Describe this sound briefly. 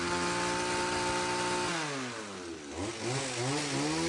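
Tanaka TBH-2211 hedge trimmer's 22cc two-stroke engine being revved.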